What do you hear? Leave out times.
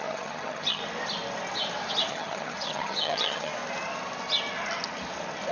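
Wild birds chirping.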